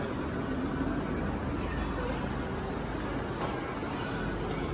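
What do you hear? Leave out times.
Steady low rumble and hiss of a busy model railroad exhibit hall, with faint voices in the background.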